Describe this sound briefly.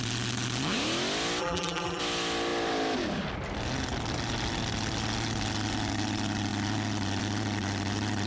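Supercharged V8 of a front-engine dragster idling with a steady note.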